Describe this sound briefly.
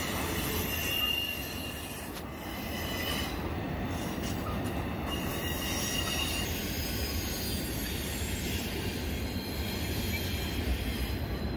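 CSX freight train of intermodal and autorack cars rolling steadily past, with the noise of wheels on rail. Short high-pitched wheel squeals come and go throughout.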